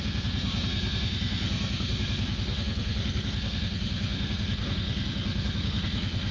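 ATV engine idling steadily, an even rapid pulse with no change in speed.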